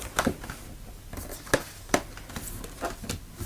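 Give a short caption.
Oracle cards being turned face up and laid down on a tabletop: a string of short, soft taps and flicks at irregular intervals, about eight in all.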